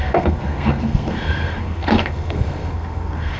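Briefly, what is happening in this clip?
Scattered sharp plastic clicks and knocks from handling the back of an LED tail lamp housing and its wiring harness, tucking wires in and fitting connectors, with a steady low hum beneath.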